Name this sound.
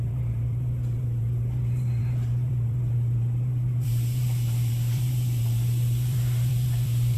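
machine hum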